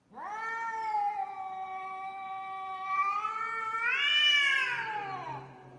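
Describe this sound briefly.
Two cats squared off and yowling at each other in an aggressive standoff: a string of long, drawn-out caterwauls that rise and fall in pitch, with short breaks between them.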